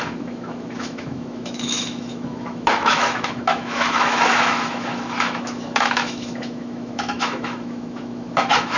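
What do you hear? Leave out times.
Roasted pumpkin seeds scraped and swept by hand across a metal baking sheet toward a bowl.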